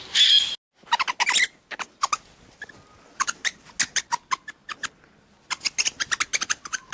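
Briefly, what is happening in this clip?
Two short bird calls.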